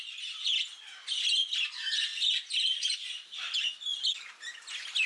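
A flock of budgerigars chattering, many short chirps and squawks overlapping without a break.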